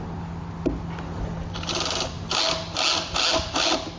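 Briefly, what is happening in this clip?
Cordless drill with a step bit enlarging a hole in a plastic trim panel, run in short bursts.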